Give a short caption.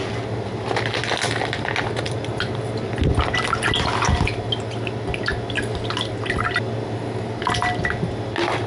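A kitchen knife slicing through white melon onto a wooden cutting board.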